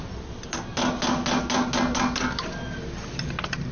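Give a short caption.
Hammer driving a chisel against the seized aluminium hub at the bottom of a top-load washing machine's inner drum: quick runs of sharp metallic taps with short pauses between them. The hub, stuck fast with corrosion, is being broken off so the inner drum can be lifted out.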